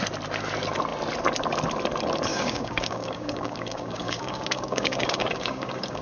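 Thick lentil stew simmering in a stainless steel pot, its bubbles popping in irregular small clicks, while a wooden spoon stirs and lifts it.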